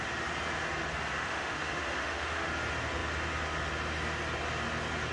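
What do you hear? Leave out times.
Kubota DC-70 combine harvester's diesel engine running steadily and loudly.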